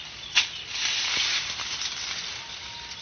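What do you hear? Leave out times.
Dry fallen leaves rustling and crackling in irregular bursts as a toddler crawls and sits in a leaf pile, scooping the leaves with his hands.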